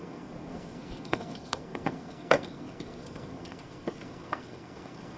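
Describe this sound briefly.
Street-stall food preparation: scattered sharp clicks and taps of hands and utensils working dough on a steel counter over a steady background hum of traffic.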